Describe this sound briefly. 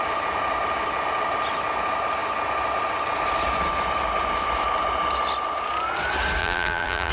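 RC truck sound module playing a simulated diesel truck engine idling through its small speaker, over a steady high whine.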